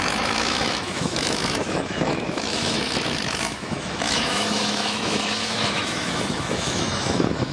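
Diesel engine of a Liaz trial truck running loud and steady under heavy load as the truck climbs a steep dirt slope.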